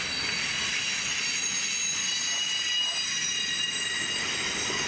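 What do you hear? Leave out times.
Freight cars of a CN mixed freight train (covered hoppers, tank cars and boxcars) rolling past on the rails with a steady rumble.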